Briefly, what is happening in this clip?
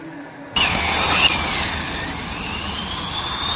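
Electric 1/10-scale RC touring cars racing, their motors making a high whine that rises and falls in arcs as they throttle and pass.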